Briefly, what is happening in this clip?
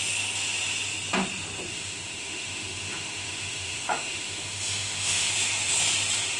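Water and onion paste sizzling and hissing in a hot metal pan, cooked without oil. The hiss starts suddenly and slowly dies down.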